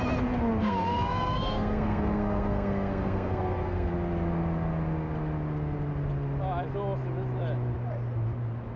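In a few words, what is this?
car engine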